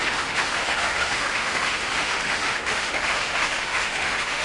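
Theatre audience applauding.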